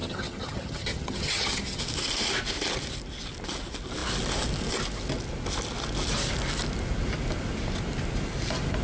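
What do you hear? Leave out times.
Padded paper mailer being torn open and handled: paper tearing and crinkling in several bursts, with a few sharp clicks.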